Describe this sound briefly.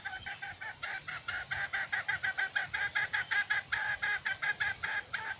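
Red junglefowl clucking.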